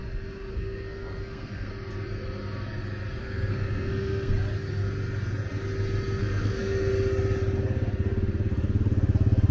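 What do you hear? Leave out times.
A motorcycle engine runs close by over street noise.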